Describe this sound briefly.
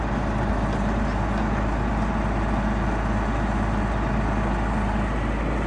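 Engine of a flatbed boom truck running steadily, driving its hydraulic knuckle-boom crane.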